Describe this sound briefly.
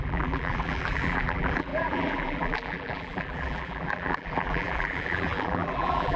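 Ice hockey heard from a skating player's camera: skate blades scraping and carving the ice, with sharp clicks of sticks and puck throughout.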